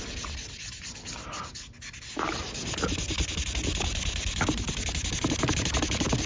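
Imagine Ink marker scribbling on a colouring-book page: faint at first, then short scratchy strokes come thicker from about two and a half seconds in.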